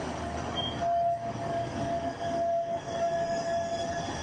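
Siemens S70 light-rail streetcar rolling past and pulling away on its rails, with a steady high whine from about a second in until near the end.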